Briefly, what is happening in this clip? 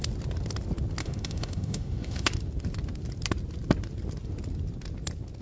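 Wood fire in a fireplace crackling, with frequent irregular sharp pops over a steady low rumble.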